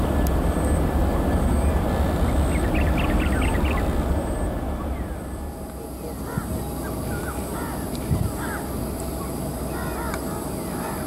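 Boeing 737-800's CFM56 jet engines climbing away after takeoff, a distant low rumble that fades out about five seconds in. Then birds calling over faint airfield hum, with one short thump near the middle.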